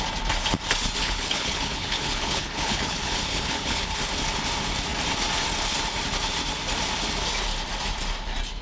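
Metal shopping cart rolling over parking-lot asphalt: a steady clattering rattle from the small wheels and the shaking wire basket, heard from inside the basket.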